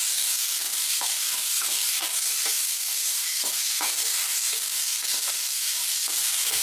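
Vegetables sizzling in hot oil in a stainless steel pressure cooker as they are sautéed and stirred with a spatula, its irregular scrapes and taps against the pan sounding over a steady frying hiss.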